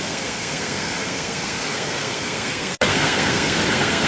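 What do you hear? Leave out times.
Mountain stream rushing over rock in a small cascade of whitewater, a steady rush of water.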